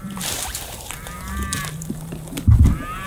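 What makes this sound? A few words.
animal call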